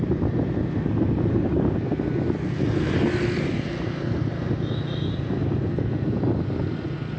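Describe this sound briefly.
Motorbike engine running steadily with road noise while riding.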